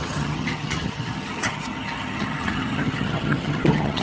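Steady outdoor background noise with wind on the microphone, with a faint low hum and a few light ticks. Just before the end comes one sharp click as the pickup truck's door latch is pulled open.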